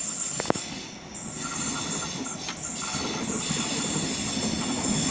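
High-speed electric train approaching the platform, a steady rumble of wheels on rails with a thin high whine over it. A sharp click sounds a little under a second in.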